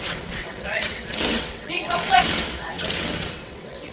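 Indistinct speech from the women handling the dogs, in short broken phrases.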